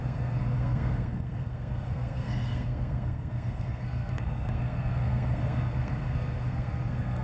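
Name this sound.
diesel locomotive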